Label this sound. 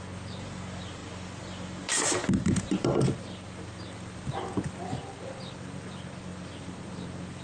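gunshot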